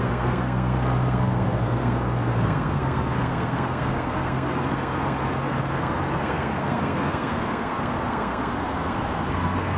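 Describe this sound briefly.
Steady road traffic noise.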